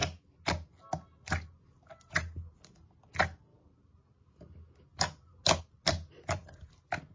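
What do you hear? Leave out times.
Hands pressing slime.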